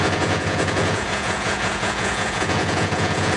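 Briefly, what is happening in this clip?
Loud hardcore techno played over a club sound system from a DJ's turntables: a fast, hard, distorted kick drum under a steady low bass, which shifts a few times.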